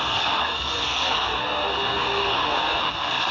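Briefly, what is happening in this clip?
Steady shortwave static and hiss from a Tecsun R9012 portable receiver's speaker on the 80-meter amateur band, with a weak, hard-to-follow AM voice from a ham operator under the noise.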